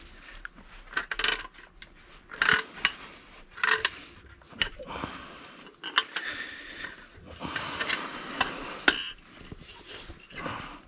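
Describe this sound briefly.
Metal hand tools clinking and clattering as they are handled around a soft tool bag, with many separate sharp clicks and knocks and short stretches of scraping and rustling.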